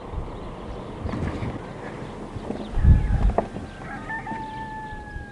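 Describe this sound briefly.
Steady faint outdoor ambience with a low hum.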